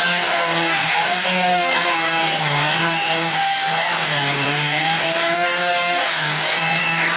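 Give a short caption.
Chainsaw running at high revs and cutting through wood, its pitch sagging briefly several times as the chain bites under load.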